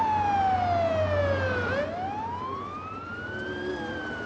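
Ambulance siren wailing: a slow falling tone that bottoms out about two seconds in, rises for about two seconds, then starts to fall again near the end, over a steady low hum.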